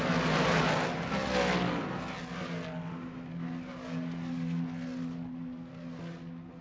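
Dirt-track race cars speeding past. A loud rush of engines comes in with falling pitch as the first cars go by, then more cars pass in a string of weaker rushes.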